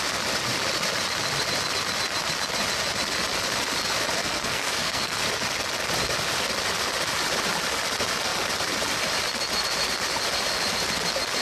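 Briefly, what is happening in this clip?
Heavy summer thunderstorm rain pouring down, a dense steady hiss.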